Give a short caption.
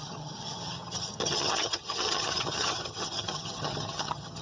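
Paper napkin and wrapper rustling and crumpling as they are handled.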